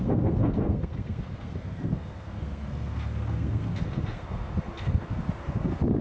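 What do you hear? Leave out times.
Wind buffeting the camcorder microphone.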